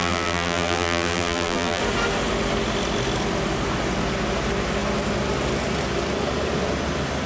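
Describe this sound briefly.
Diesel engines of large intercity coaches running loudly under load as they pass close by on a climbing road.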